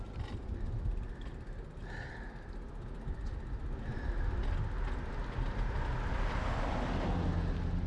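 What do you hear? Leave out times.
Wind rushing over a bicycle-mounted GoPro microphone, with a heavy low rumble from the ride.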